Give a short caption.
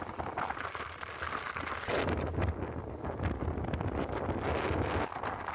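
Riding pillion on a motorcycle taxi through city traffic.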